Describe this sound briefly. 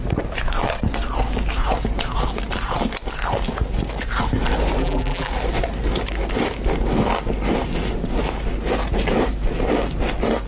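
Purple shaved ice crunching as it is bitten and chewed, and squeaking and crackling as a plastic-gloved hand squeezes and scoops the packed chunks from a metal tray.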